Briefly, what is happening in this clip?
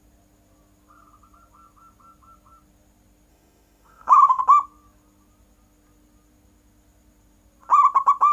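Zebra dove (perkutut) singing.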